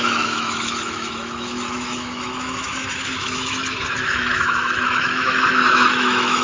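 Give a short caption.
Car engine held at steady high revs while the spinning tyres squeal through a drift.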